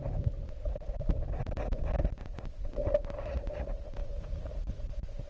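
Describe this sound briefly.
Muffled, low underwater rumbling and sloshing of water moving around a submerged camera during a swim, with a few sharp clicks.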